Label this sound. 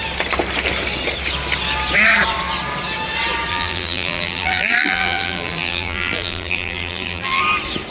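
goose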